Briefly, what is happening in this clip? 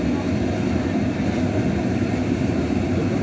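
Siemens B80 light-rail car running along its track, heard from inside the passenger cabin: a steady rumble of wheels on rail with a faint motor whine over it.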